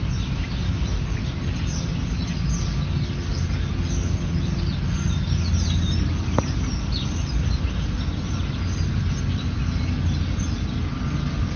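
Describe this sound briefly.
Many small birds chirping in quick, short falling calls, over a steady low rumble.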